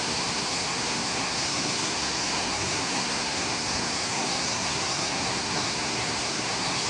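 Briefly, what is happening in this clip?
Waterfall and the mountain creek below it rushing over mossy boulders: a steady, unbroken rush of water.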